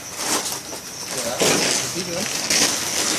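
Heavy sacks thudding as they are loaded onto a semi-trailer's flatbed: two thumps about a second apart, the first the louder, with faint voices behind.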